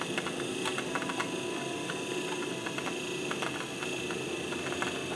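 Mr. Coffee BVMC-EL1 café latte maker running, its frother whisk spinning in the milk pitcher while the water heats. A steady whine sits under rapid, irregular clicking.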